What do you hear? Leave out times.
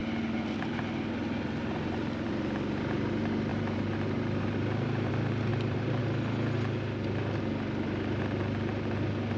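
An engine running steadily throughout.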